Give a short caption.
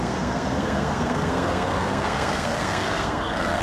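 Many classic Vespa scooters' small two-stroke engines running together as a procession rides past close by on a steep climb. Their engine notes overlap and rise and fall as the scooters pass.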